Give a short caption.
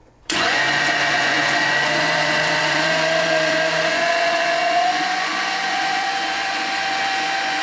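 Refurbished 1950 Kenwood Chef A700 food mixer's motor and planetary whisk head running.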